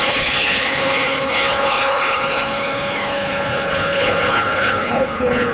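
Two racing snowmobiles running flat out up a hill, a steady high engine whine that slowly fades as they pull away.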